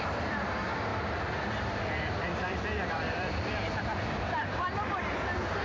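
Several people's voices talking at once, over a steady low rumble.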